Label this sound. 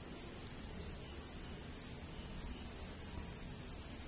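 insect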